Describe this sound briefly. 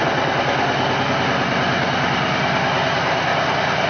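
2016 Victory Magnum's 106-cubic-inch V-twin engine idling just after being started.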